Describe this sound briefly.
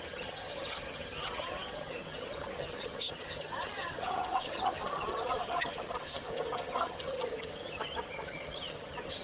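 A chorus of many wild birds calling over one another: dense short chirps, trills and whistles, with a few sharp single notes standing out.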